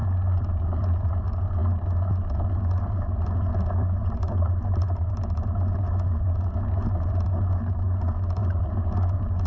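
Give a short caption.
A small motor running steadily with an even low drone, with a light crackle of tyres rolling over gravel on top.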